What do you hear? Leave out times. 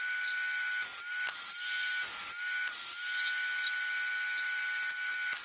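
Millermatic 211 MIG welder tack-welding steel suspension mounts onto a truck frame: a steady crackling hiss that stops briefly again and again as the trigger is let off between tacks.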